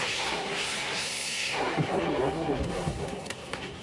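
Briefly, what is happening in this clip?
Truck wash heard from inside a semi's cab.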